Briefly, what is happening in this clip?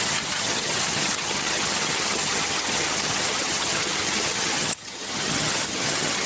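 Hail pelting down hard in a dense, steady hiss.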